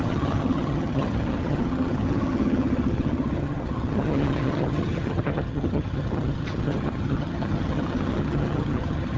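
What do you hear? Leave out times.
Dual-sport motorcycle engine running as the bike climbs a rocky trail.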